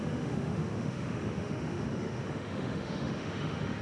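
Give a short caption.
A car driving at road speed, with steady road and tyre noise. A few short bird chirps come through now and then.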